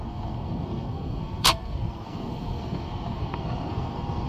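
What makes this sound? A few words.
wind noise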